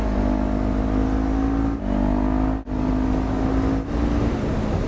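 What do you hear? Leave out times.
Sport motorcycle with an aftermarket Yoshimura exhaust being ridden through traffic. The engine note climbs and falls as the bike speeds up and eases off, and dips briefly several times.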